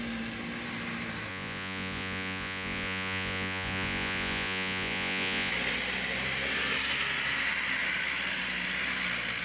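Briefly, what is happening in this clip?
Diesel engine of a sand-laden Isuzu Elf truck labouring up a steep dirt climb under a heavy load.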